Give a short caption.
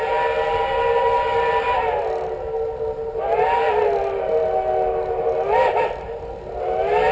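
Steam locomotive whistle of narrow-gauge K-36 Mikado No. 487 blown in one long blast, several tones sounding together. The pitch sags and comes back up several times as the whistle is played ("whistle talk").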